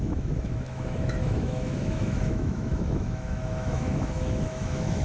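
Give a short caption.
Wind buffeting the camera's microphone: a loud, steady low rumble.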